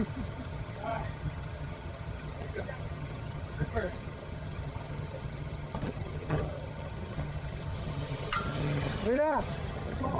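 The 1.8-litre non-turbo four-cylinder engine of a 2013 Chevrolet Cruze idling steadily, with short bursts of indistinct voices over it. A sharp knock comes about six and a half seconds in, and a louder voice or laugh near the end.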